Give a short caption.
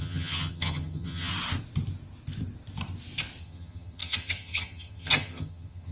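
Metal parts being handled as an axle is worked into a bicycle fork through tight-fitting spacers, shims and bushings: irregular scraping, rubbing and clicking of metal on metal.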